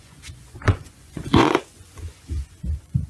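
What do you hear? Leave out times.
Scattered knocks and thumps with faint room noise between them.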